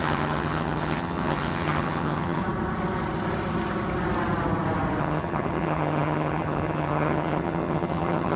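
Twin-engine jet airliner flying low overhead: a loud, steady engine drone made of many tones that slowly shift in pitch as it passes, over a deep rumble.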